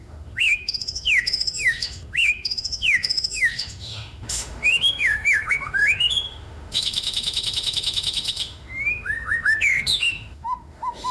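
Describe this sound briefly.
White-rumped shama (murai batu) singing continuously and loudly. Long, fast, high trills alternate with runs of quick falling chirps and sharp downslurred whistles.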